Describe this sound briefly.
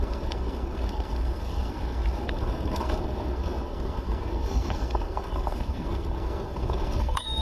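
Mountain bike riding over a bumpy dirt forest trail, heard from a handlebar-mounted camera: steady wind rumble on the microphone with the rattle and clatter of the bike over the ground.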